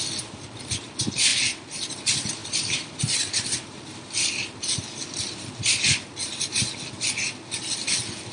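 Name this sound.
plastic bag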